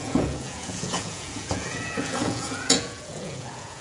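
Onions sizzling in hot oil in an aluminium kadai while a metal spoon stirs them, scraping and clinking against the pan. The loudest clink comes about three seconds in.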